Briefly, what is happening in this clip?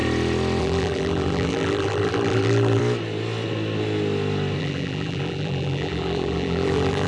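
Honda CG 160 Start motorcycle's single-cylinder engine running under way, its pitch rising and falling again and again as the throttle opens and closes.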